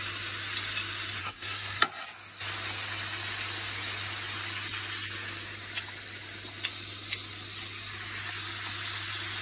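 Chopped duck meat and greens sizzling in a large aluminium pot over a fire: a steady hiss with a few sharp pops.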